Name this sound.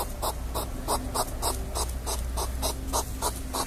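hedgehog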